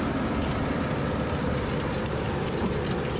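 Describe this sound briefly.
New Holland tractor's diesel engine running steadily under load, driving a rear-mounted rototiller that churns through the soil.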